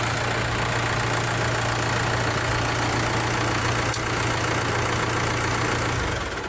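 New Holland T4 narrow-frame tractor's diesel engine idling steadily, then cutting out about six seconds in.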